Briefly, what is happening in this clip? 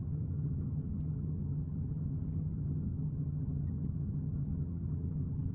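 Steady low rumble inside the cabin of an Airbus A330-200 on approach, with landing gear and flaps extended: airflow noise and its Pratt & Whitney PW4168A engines.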